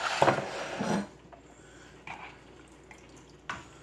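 Chopped onion being tossed into a plastic mixing bowl of potatoes and eggs, starting with a rustling scrape of about a second. A few light clicks of a spoon and dishes follow.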